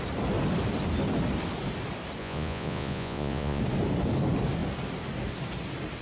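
A long roll of thunder over steady rain: the rumble breaks in suddenly, swells twice, then dies away slowly over the last few seconds.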